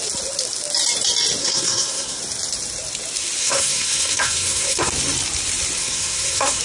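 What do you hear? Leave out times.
Sliced onions frying in a pan on a barbecue.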